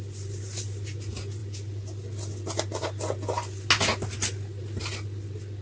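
Crumpled wiping towel rustling and scratching as a hand handles it and sets it down. The rustles cluster about three to four seconds in, over a steady low hum.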